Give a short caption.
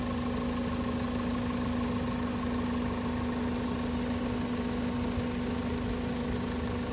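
Mercedes-Benz Sprinter 517 CDI diesel engine idling steadily, heard from the open engine bay, with an even pitch and no revving.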